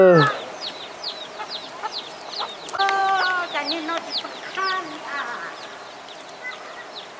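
Chickens clucking: a few short calls about three to five seconds in, over frequent high, quick falling peeps. A loud held voice note trails off about half a second in.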